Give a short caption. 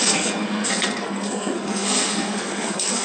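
Fiber laser tube cutting machine at work on carbon steel tube: a steady hiss with a constant low hum, broken by a few sharp metallic clinks.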